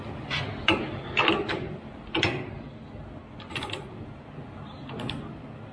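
Torque wrench clicking and ratcheting as it is set and its socket is fitted onto a nut, in a string of irregular sharp metal clicks.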